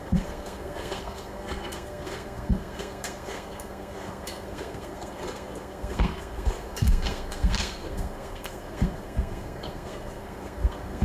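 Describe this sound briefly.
Wooden spoon stirring and scooping milk-soaked cereal in a glass bowl.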